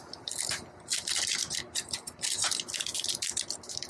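Trading-card pack and cards being handled: a faint run of quick, irregular crinkles and rustles.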